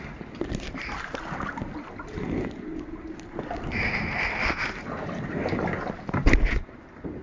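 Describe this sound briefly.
Kayak paddle strokes, with water sloshing and gurgling around the plastic kayak and short drips and clicks throughout.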